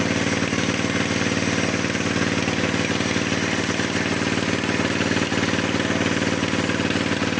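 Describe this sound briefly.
Diesel engine running steadily, belt-driving a sawmill circular saw as the blade rips a long timber plank lengthwise.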